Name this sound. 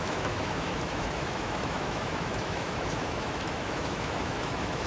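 rain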